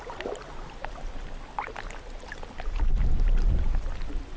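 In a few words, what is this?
lake waves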